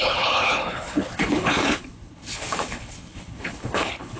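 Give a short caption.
Toys being handled and packed into a cardboard box: rustling, scraping and light knocks in several short bursts.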